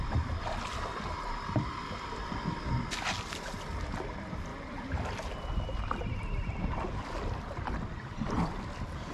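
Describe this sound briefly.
Wooden paddle of a shikara dipping and pulling through calm lake water, with irregular splashes and water lapping against the wooden hull.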